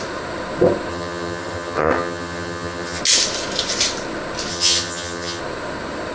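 Onions being peeled with a small kitchen knife over a wooden board. There are two dull knocks on the wood, the second and louder about two seconds in. Short crisp crackles of dry, papery onion skin being cut and torn come around three and a half and four and a half seconds in.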